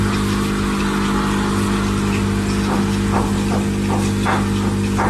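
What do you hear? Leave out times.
Steady low electrical hum from the aquarium's running equipment.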